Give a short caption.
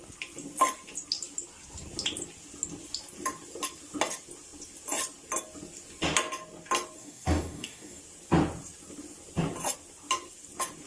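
Stainless steel slotted spatula knocking and scraping against a non-stick kadai in irregular clinks, stirring cashews and raisins in hot ghee.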